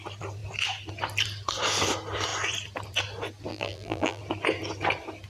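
Close-miked chewing and mouth sounds of a person eating rice and spicy quail curry, with irregular wet smacking clicks.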